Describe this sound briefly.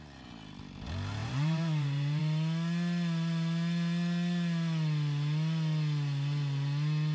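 Two-stroke Husqvarna chainsaw cutting a felled red pine log.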